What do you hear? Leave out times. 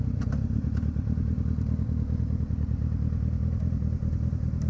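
Kawasaki Ninja ZX-6R's inline-four engine running steadily at cruising speed, an even low drone.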